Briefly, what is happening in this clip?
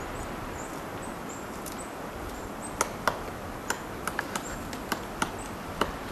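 Pileated woodpecker chiselling into a dead tree trunk.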